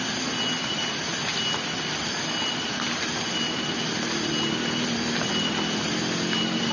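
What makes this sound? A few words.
engine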